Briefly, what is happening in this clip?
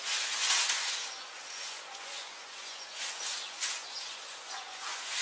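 Thin plastic carrier bag crinkling and rustling in irregular bursts as a kitten plays inside it and chews at it.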